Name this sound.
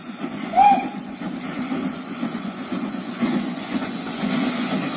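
steam train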